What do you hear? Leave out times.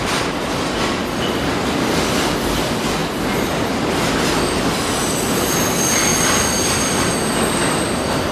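New York City Subway 6 train departing and passing close by.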